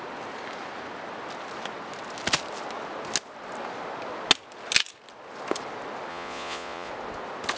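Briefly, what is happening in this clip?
Hatchet chopping dead wooden branches.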